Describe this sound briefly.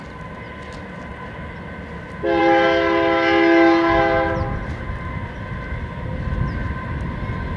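Train horn sounding three blasts, a long one, a short one.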